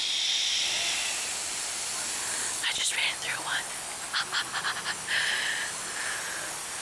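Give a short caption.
Lawn sprinklers hissing as they spray.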